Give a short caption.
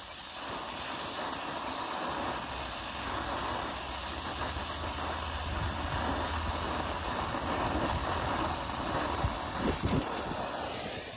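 Brazing torch burning steadily against a copper tube joint on a filter drier, heating it to sweat the joint off.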